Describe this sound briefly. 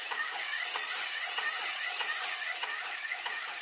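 Aspro 6000 airless putty sprayer spraying ready-mixed putty through a size 31 tip: a loud, steady hiss with a regular pulsing, which is the stable spray fan.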